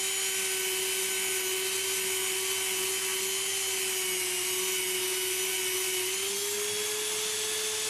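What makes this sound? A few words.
rotary tool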